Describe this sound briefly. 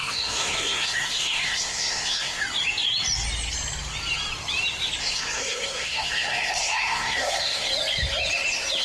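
Wild birds calling.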